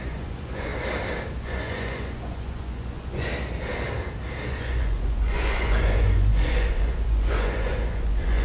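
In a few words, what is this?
breathing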